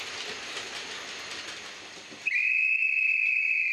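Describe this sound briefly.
Steam locomotive sounds.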